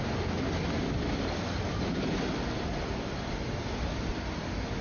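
Steady rumble of city road traffic, with no single vehicle standing out.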